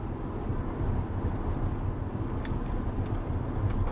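Cabin sound of a Nissan 240SX with a swapped RB20DET turbocharged straight-six on the move: an uneven low rumble of engine and road noise, with a few light knocks about two and a half seconds in and near the end. The car is going over rough road on stiff suspension.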